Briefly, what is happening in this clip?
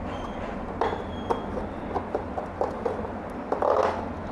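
Irregular plastic clicks and knocks from an old portable cassette recorder's case being handled on a table, about ten in all.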